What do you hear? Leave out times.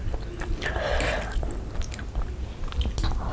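Close-miked eating sounds of a person slurping and chewing saucy black bean noodles: wet mouth clicks and smacks.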